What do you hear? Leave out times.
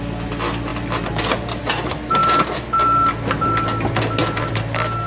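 Komatsu PC45 mini excavator's diesel engine running under hydraulic load.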